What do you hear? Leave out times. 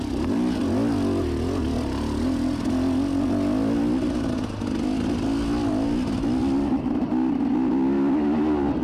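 Enduro dirt bike engine working hard uphill on a muddy trail, its pitch rising and falling constantly as the throttle is opened and eased.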